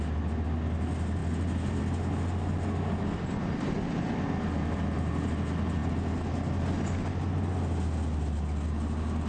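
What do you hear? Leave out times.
Interior ride noise of a 2002 Blue Bird CS transit bus under way: the Cummins ISC inline-six diesel's low drone, stepping in pitch several times, over road noise.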